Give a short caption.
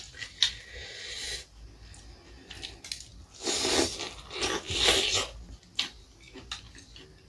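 Close-up eating sounds of crispy fried chicken being bitten and chewed.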